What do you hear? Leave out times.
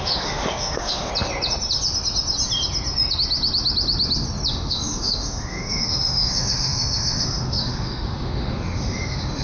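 Several songbirds singing at once, overlapping songs full of fast, high trills and repeated phrases, over a low steady background rumble.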